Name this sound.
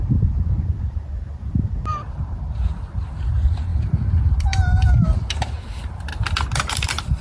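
cat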